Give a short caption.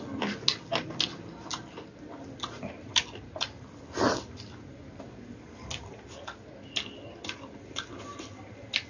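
Close-up chewing of rice and masaura curry, with many sharp wet mouth clicks and small crunches.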